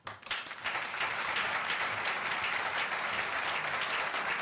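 Banquet-hall audience applauding: the clapping breaks out about half a second in, builds within a second, then stays steady and loud.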